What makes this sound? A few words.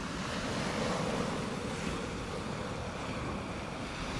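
ocean waves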